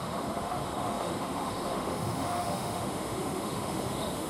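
Southeastern Class 465 Networker electric multiple unit running in along the platform, a steady noise of wheels on rail and running gear, with a few faint, brief high squeals.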